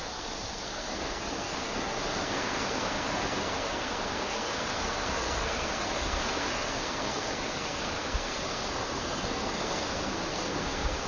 壯圍鄉東港村, Yilan County - In the beach
In the beach, Sound of the waves
Zoom H6 MS+ Rode NT4
Yilan County, Taiwan, 26 July 2014